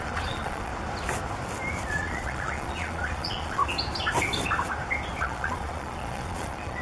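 White-rumped shama singing a short phrase of quick, varied whistled notes that slide up and down in pitch, in the middle of the clip, over a steady background hiss.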